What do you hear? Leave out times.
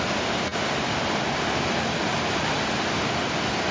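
Middle McCloud Falls, a wide curtain waterfall, pouring into its plunge pool: a steady, unbroken rush of falling water.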